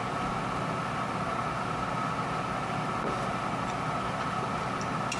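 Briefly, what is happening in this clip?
Steady room hum with a faint high tone, and a handful of short, sharp clicks and taps scattered through it, one louder than the rest.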